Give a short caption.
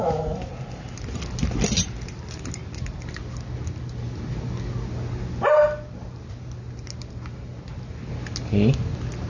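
A dog barking in the background.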